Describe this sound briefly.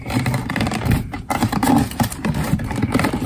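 Fingers scraping, prying and knocking at the lid of a tight-fitting cardboard Air Jordan 35 shoe box, with irregular cardboard scrapes and a few sharper knocks; the lid is stuck and hard to get open.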